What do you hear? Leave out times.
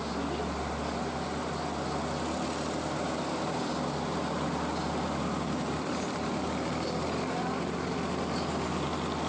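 Heavy diesel trucks climbing a steep hairpin bend, their engines labouring under load in a steady low drone.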